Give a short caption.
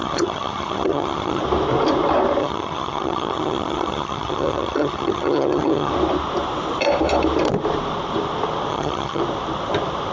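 Steady rush of wind and white-water river below a bungee jump platform, broken by irregular knocks and rattles from the bungee rig.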